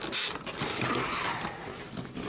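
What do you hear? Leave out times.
Cardboard-and-clear-plastic toy box being handled and pulled at.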